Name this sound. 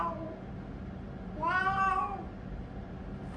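cat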